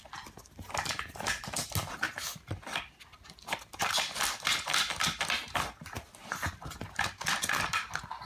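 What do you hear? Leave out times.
A Chihuahua eating from a wooden puzzle feeder: bouts of rapid clicking and crunching as it noses and paws at the wooden pieces and chews its food, with quieter pauses between the bouts.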